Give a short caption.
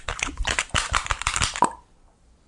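A small glass nail-polish bottle having its cap unscrewed at close range.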